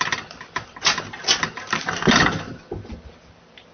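Kittens playing: a quick, uneven run of clicks and rattles for about three seconds, loudest a little past halfway, then quiet.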